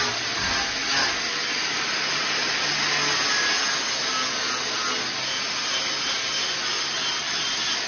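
Angle grinder grinding the steel bodywork of a car's engine bay, throwing sparks. A steady grinding hiss that swells and eases a little as the disc bites.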